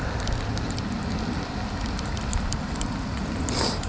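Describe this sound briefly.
Metal treble hooks and a hard plastic crankbait clicking and jingling as they are worked out of a fish's mouth by hand, many small irregular clicks over a low steady rumble.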